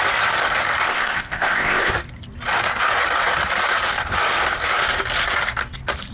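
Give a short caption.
A pile of mixed coins stirred and raked by hand in a plastic basin: three long stretches of dense jingling clatter.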